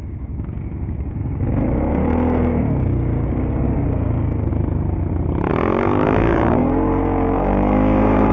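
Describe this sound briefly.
ATV engine running under way.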